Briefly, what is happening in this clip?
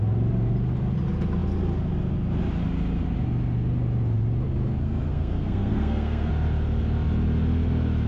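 Honda Talon X side-by-side UTV engine running steadily at low trail speed, its pitch rising and falling a little with the throttle, heard from the driver's seat.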